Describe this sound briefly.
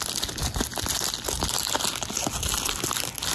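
Metallic foil bubble mailer crinkling and tearing as it is handled and opened by hand: an irregular run of crackles and rustles.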